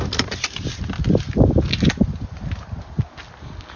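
BMW Z4 bonnet release lever pulled, a sudden clunk right at the start, followed for about two seconds by footsteps and low knocks and clicks of handling.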